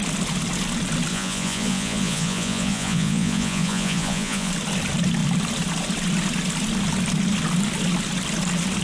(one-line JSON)
{"title": "Utena, Lithuania, hidden streamlets", "date": "2022-02-03 15:20:00", "description": "Sennheiser ambeo headset. Standing at the hidden streamlets", "latitude": "55.49", "longitude": "25.59", "altitude": "106", "timezone": "Europe/Vilnius"}